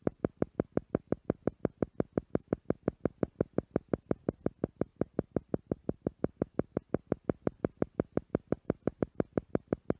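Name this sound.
pulsed tone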